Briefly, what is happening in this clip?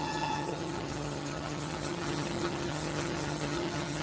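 Heidelberg GTO 52 offset printing press running with a numbering attachment, a steady, even clatter of the machine cycling over a constant hum.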